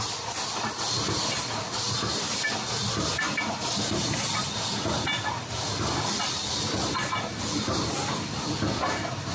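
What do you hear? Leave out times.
Automatic welded wire mesh machine running.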